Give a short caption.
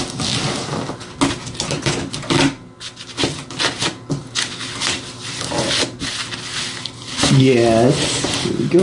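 Aviation tin snips working on a cardboard shipping box: irregular clicks, crunches and scraping as the blades snap and cut.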